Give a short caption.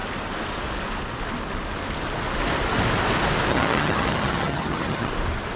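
Pacific Ocean surf breaking and washing ashore, a steady rush that swells louder and eases off in slow waves.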